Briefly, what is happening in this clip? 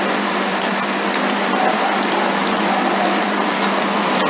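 Computer keyboard typing: sparse key clicks.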